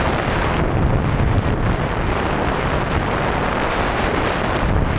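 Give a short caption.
Wind rushing over the microphone of a skier's camera during a downhill run, with the hiss of skis on packed snow.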